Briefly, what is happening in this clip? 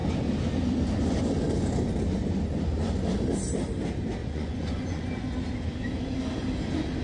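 A train running steadily by, its cars rolling past with a continuous low rumble and a steady hum.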